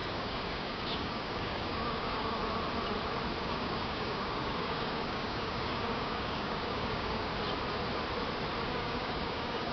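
Honey bees buzzing faintly as they forage among bottlebrush flowers: a steady hum that wavers slightly in pitch.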